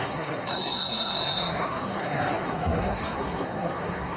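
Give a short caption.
Sideline crowd chatter.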